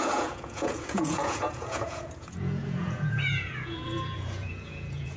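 A cardboard sweet box and its paper wrapper rustling and clicking as they are handled, then a toddler's faint, high little vocal sounds from about two and a half seconds in.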